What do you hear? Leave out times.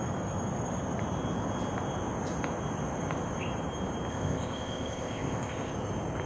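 Steady high-pitched insect chirring, several even tones held throughout, over a constant low outdoor rumble, with a few faint taps of footsteps.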